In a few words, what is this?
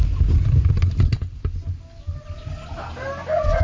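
rooster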